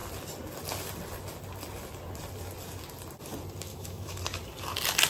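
Crinkling of a plastic food wrapper being handled and torn open, with a louder crackle about five seconds in.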